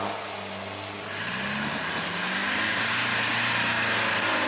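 Land Rover 4x4's engine revving under load as it climbs a steep forest track, the revs and loudness rising about one and a half seconds in and holding high.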